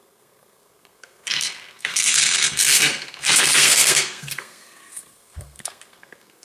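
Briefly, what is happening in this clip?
Polished tumbled stones clicking and clattering against one another as hands sift through a pile of them, in two spells with a quiet pause between.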